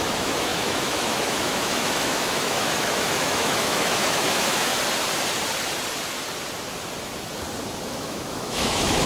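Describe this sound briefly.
Ocean surf: a steady wash of waves.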